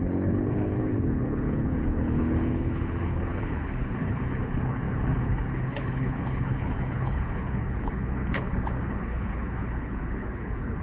Soundscapes > Urban
Car driving, car say hello in portuguese and close windows.